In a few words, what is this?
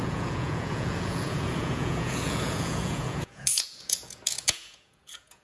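fizzy drink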